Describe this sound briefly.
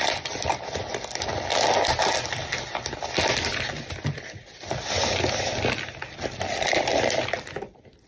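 Dampened cardboard cornstarch box and its paper being torn and peeled off a microwaved block of cornstarch, crinkling and crackling as soft, airy chunks crumble into a plastic bowl.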